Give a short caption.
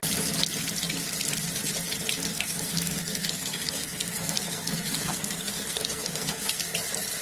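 Kitchen faucet running water into a glass mason jar of microgreen sprouts through its plastic sprouting lid, a steady rush of water into a stainless steel sink, filling the jar to rinse the sprouts.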